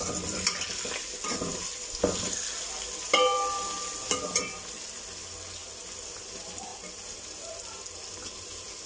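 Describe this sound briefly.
Potatoes and peas frying in oil in an aluminium pot.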